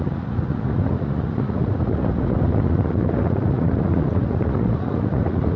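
Wind buffeting the microphone on the open bow of a ferry under way: a loud, steady low rumble with no separate events.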